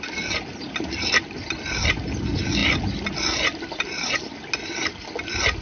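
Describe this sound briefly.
Knife blade honed on a wet river stone.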